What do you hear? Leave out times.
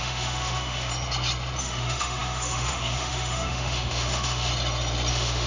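Komatsu D20P bulldozer's diesel engine running.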